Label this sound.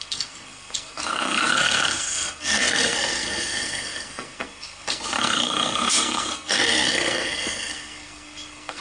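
snoring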